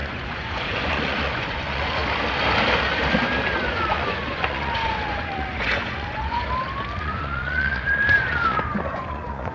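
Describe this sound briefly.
Sea water washing against shoreline rocks with wind rumbling on the microphone.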